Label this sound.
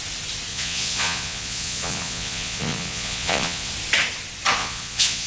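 footsteps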